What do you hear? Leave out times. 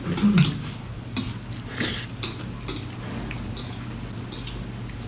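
Jjajangmyeon noodles being slurped from chopsticks.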